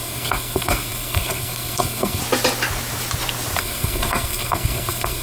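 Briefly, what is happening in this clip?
Scattered light clicks and taps of small screws and plastic spacers being handled and fitted as a circuit board is screwed down onto an aluminium plate, over a faint steady low hum.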